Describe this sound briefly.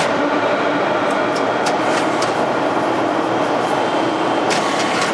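A 70-ton Adira upacting hydraulic press brake running, its hydraulic pump giving a steady hum under a broad mechanical noise.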